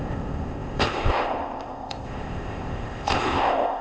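Two shots from a compact semi-automatic pistol, about two and a half seconds apart, each followed by a decaying echo off the woods.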